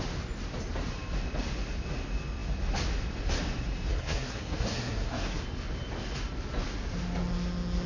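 R160A subway train pulling out of the station and passing close alongside: a loud steady rumble, with the wheels clacking sharply over rail joints about every half second. A steady low hum comes in near the end.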